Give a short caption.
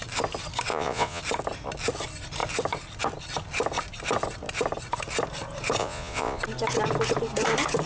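Knives and a cleaver chopping lemongrass on wooden chopping blocks: rapid, uneven knife strikes, several people cutting at once.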